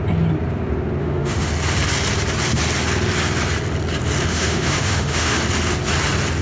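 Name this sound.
wrapping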